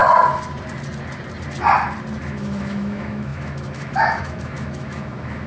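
An animal calling three times: one longer call at the start, then two short calls about two seconds apart.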